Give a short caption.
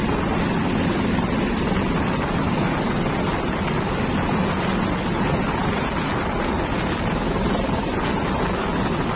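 Coastguard rescue helicopter hovering low overhead: loud, steady rotor and engine noise with a high whine running through it, and the rotor downwash buffeting the microphone.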